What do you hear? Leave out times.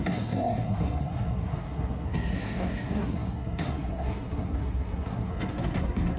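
Pullman coaches rolling slowly past, steel wheels clicking and rumbling over the rail joints.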